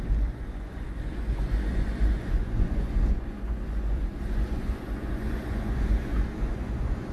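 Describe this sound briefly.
Car cabin noise while driving: a steady low rumble of engine and road.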